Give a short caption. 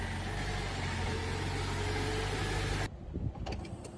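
Jeep Wrangler 4xe Rubicon running steadily as it crawls slowly through a deep rut on a dirt trail.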